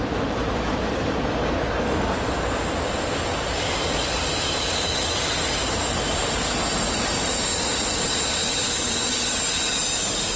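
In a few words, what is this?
freight train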